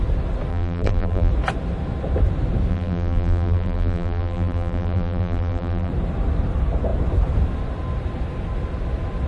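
Steady low rumble of a moving vehicle heard from inside the cabin, with two brief clicks about a second and a half and one and a half seconds in.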